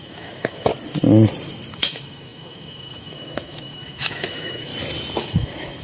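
A few sharp clicks and taps from a wooden stick being scraped clean and handled, the loudest about two seconds in, over a steady high-pitched whine.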